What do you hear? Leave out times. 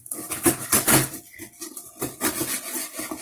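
Dull scissors working at the packing tape on a cardboard shipping box: a quick, irregular run of sharp snips, clicks and scrapes.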